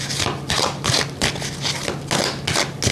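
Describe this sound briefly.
A deck of oracle cards shuffled by hand: a string of short, irregular card snaps and slaps.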